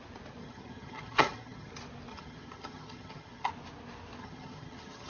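Small cardboard box being opened by hand: light ticks and rustles of the paperboard flaps, with a sharp click about one and a half seconds in and a smaller one a couple of seconds later.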